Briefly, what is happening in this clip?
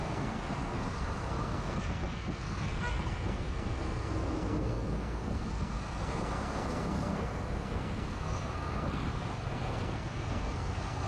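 Road traffic heard from a moving motorcycle: heavy trucks' engines running with tyre and wind noise.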